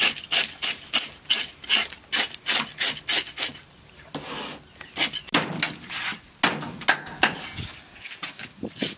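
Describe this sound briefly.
Cleaver scraping the scales off a giant snakehead fish on a wooden chopping board.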